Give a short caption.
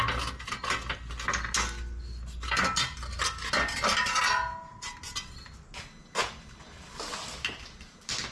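Sheet-metal brake dust shield scraping, rattling and clanking as it is pried and worked off a front wheel hub, with metal tools clinking in between.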